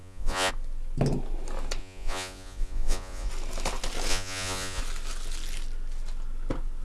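Plastic shrink-wrap being torn and crinkled off a sealed trading-card hobby box: a string of sharp rips and crackles, thickest around the middle.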